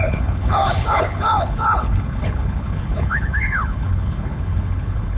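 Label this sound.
dog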